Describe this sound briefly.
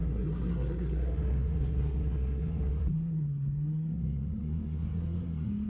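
Side-by-side UTV engine working on a steep dirt hill climb.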